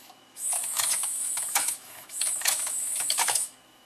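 Pioneer PDM703 cartridge CD changer's mechanism changing discs: two quick runs of the loading motor, each a high whine with gear and lever clicks, about a second and a half apiece with a short pause between.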